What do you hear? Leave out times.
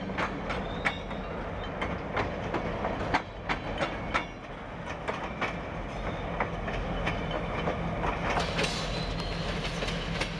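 Freight train passing close by: the diesel locomotives' engines run with a steady low drone while the wheels click over the rail joints, and the tank cars rattle along behind.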